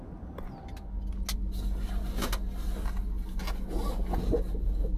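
A car engine comes on about a second in and runs as a steady low hum that slowly grows louder, with a few sharp clicks and rattles over it.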